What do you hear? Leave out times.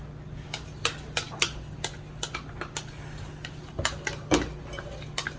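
A spoon clicking and scraping against the inside of a plastic measuring cup as thick mustard is scraped out into a glass bowl.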